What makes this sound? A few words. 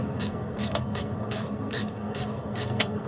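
ratchet wrench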